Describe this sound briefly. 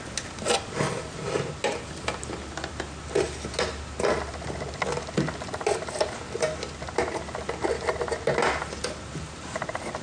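Pliers clicking and scraping on the thin steel tabs of a Bosch Motronic engine computer's cover as the tabs are bent straight: scattered sharp metal clicks at uneven intervals.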